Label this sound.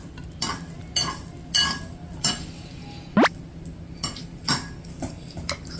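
spoon and bowl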